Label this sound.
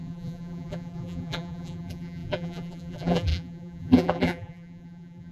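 fuse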